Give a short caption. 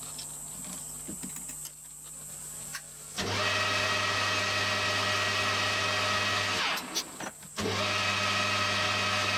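Metal lathe running and turning a bar, a steady motor and gear hum.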